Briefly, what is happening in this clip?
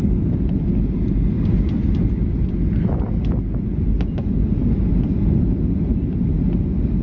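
Steady low rumble of cabin noise inside a Boeing 737-800 on approach, the CFM56 engines and the airflow over the fuselage heard from a window seat.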